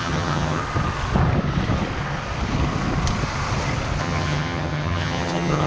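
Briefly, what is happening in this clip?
Boat engine running at trolling speed with a steady low hum, water rushing past the hull and wind buffeting the microphone.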